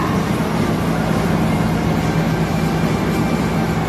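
A steady low hum over an even rush of background noise, with no change in level or pitch.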